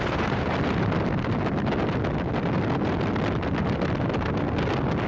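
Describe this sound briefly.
Sportster motorboat running fast: steady engine noise and rushing water from the hull and wake, with heavy wind buffeting on the microphone.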